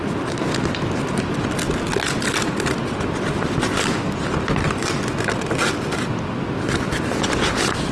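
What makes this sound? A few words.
grinder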